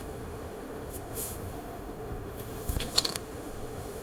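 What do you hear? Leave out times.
A phone being handled close to its microphone.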